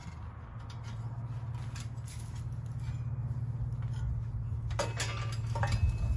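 Light clicks and rattles of a sheet-metal exhaust shield being handled and fitted over a small engine, clustered near the end, over a steady low hum.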